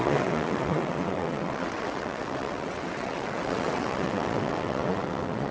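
Steady rushing of sea surf and wind, with wind buffeting the microphone; it swells a little near the start and again about four seconds in.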